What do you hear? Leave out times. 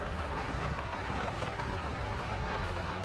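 Steady rainfall, an even hiss with many fine pattering drops.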